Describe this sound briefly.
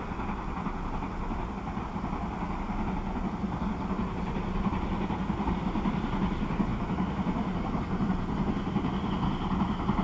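DB class 050 2-10-0 steam locomotive working a train.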